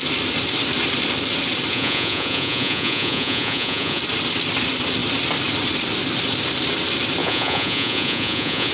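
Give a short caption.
Salmon fillets sizzling in hot oil in a frying pan, a steady loud hiss of spitting oil.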